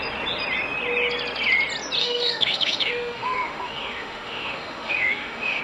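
Several birds chirping and trilling over a steady hiss of forest ambience, with a short low note repeated four times in the first half.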